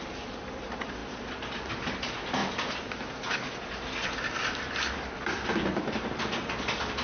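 Handling noise: scattered light clicks, taps and rustles as hands move a sneaker and its clear plastic lace lock, over a faint steady room hum.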